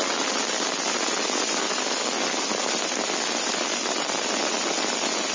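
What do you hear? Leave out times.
Heavy monsoon rain falling steadily, a dense, even patter of drops with no let-up.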